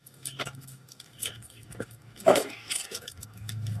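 A bunch of keys on a ring jangling and clinking irregularly as it is carried in the hand, the loudest clink about halfway through, over a faint steady low hum.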